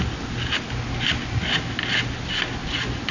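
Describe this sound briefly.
The mesh rear-door sunshade of a BMW E39 is being rolled up by hand onto its roller.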